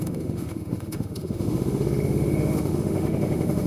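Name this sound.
motor scooter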